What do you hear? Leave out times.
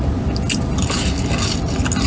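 A man chewing Burger King french fries close to the microphone: small crunches, mouth sounds and clicks over a steady low hum inside the vehicle cabin.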